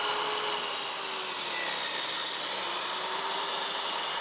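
Sliding mitre saw running and cutting through a Douglas fir board, a steady loud saw noise throughout.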